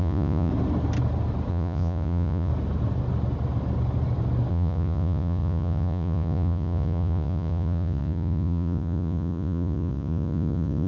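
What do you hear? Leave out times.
Vintage MCI bus's diesel engine running steadily with a low drone.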